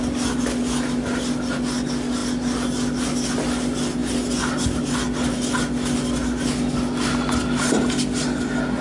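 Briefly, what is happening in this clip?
Wooden rolling pin rolling out floured puff pastry dough on a wooden tabletop: an irregular rubbing and scraping, over a steady low hum.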